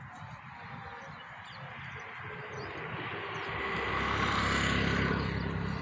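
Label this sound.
goat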